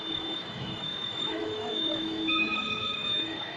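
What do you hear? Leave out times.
CJ2030HZA high-speed CNC plate drilling machine running, with a steady high-pitched whine and shorter squealing tones that come and go over a background of workshop noise.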